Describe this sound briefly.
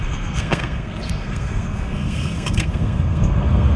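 Wind buffeting the microphone in gusts.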